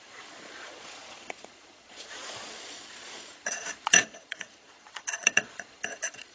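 Metal parts on a Trabant 601 crankshaft clinking as they are handled by hand. Soft handling noise first, then a run of sharp, ringing metallic clinks in the second half, the loudest about four seconds in.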